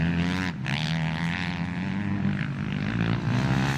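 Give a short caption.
Several motocross bike engines revving, their pitch rising and falling over and over as the riders open and shut the throttle, with more than one bike often heard at once.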